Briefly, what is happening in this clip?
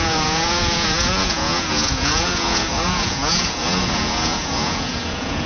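Gas string trimmer (weed whacker) running, its engine pitch rising and falling again and again as the throttle is worked, with stretches of louder high hiss.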